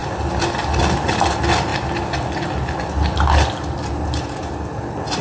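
A saucepan of milk heating on a gas burner: a steady hiss with scattered small crackles and clicks.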